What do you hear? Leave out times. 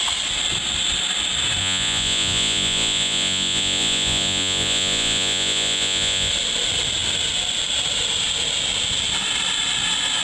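Great Western steam locomotive hissing steam steadily and continuously.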